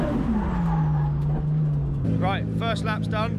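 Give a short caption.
Drift car's engine held at high, steady revs.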